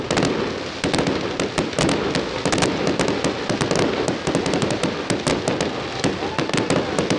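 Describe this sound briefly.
Aerial fireworks display.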